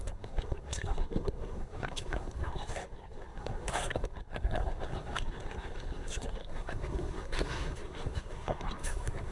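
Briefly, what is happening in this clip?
Close-miked chewing and biting of a soft filled steamed bun, with many small mouth clicks and the scrape and tap of wooden chopsticks on a plastic tub, over a steady low hum.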